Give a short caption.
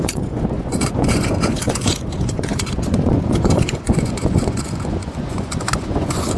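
Folding camp table being set up by hand: light clicks, taps and rattles from its metal leg frame and the tabletop being fitted onto it.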